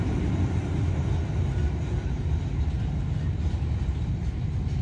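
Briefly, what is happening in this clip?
Alsthom diesel-electric locomotive 4118 approaching and passing with a train of freight wagons.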